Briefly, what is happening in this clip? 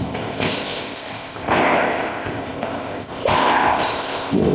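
Badminton rally in a large hall.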